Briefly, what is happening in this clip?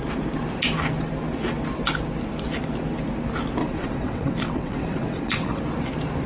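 Close-up chewing and crunching of salad greens and chicken wings, with scattered sharp clicks over a low steady hum.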